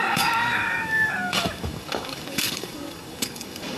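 A rooster crowing once, a held call with a falling end lasting under two seconds. Two sharp knocks of a machete chopping fall during the crow, and a few fainter knocks follow.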